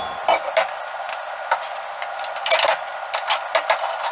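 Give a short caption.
Irregular metallic clinks and clanks from steel frame parts and tools being handled and fitted together.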